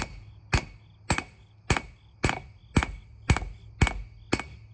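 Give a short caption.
Heavy hand hammer forging hot leaf-spring steel on an anvil.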